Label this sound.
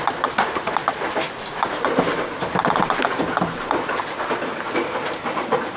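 dog claws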